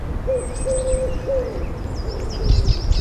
Soundscapes > Nature
20250312 Collserola Birds Quiet Calm
Birds, Calm, Collserola, Quiet